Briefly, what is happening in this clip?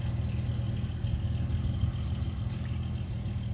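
Off-road vehicle engine idling steadily with a low, even hum, and a few faint light ticks.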